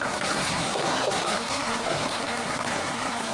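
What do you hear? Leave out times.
Water poured from a plastic bottle into a plastic cup.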